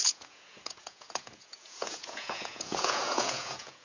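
Handling noise: a brief rattle at the start, then a few small knocks and, from about halfway, a stretch of rustling as the camera is moved and set down on the floor.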